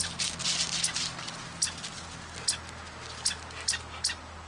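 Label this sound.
leaf litter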